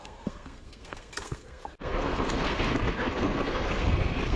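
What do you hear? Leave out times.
Mountain bike being handled on limestone rock: scattered clicks, knocks and scrapes of tyres, pedals and shoes on stone.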